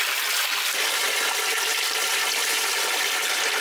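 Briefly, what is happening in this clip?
Stream of water pouring steadily into a bamboo basket of small fish and splashing over them as hands rub the fish clean.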